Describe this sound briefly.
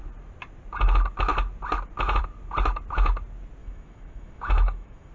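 Airsoft rifle firing.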